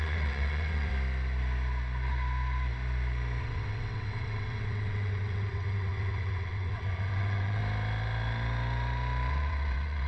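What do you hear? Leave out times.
Triumph Thruxton 900's air-cooled parallel-twin engine running steadily on the road, its pitch falling and climbing again a few times as the throttle is eased and reopened, with wind rush.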